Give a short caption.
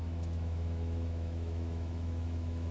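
Quadcopter drone's propellers humming steadily, several fixed tones over a strong low drone.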